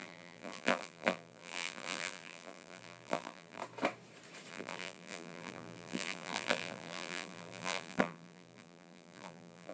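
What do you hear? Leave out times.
A cardboard VHS box set and its contents being handled and pushed back into the box: light rustling and crinkling with scattered taps and clicks, and one sharper knock late on.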